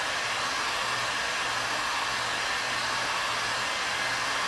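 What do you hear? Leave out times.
Electric heat gun running steadily: a fan-blown hiss of hot air with a faint steady whine.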